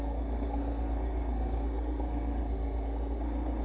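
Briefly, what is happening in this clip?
Scooter engine idling steadily at a standstill, an even, unchanging running note with a strong low rumble.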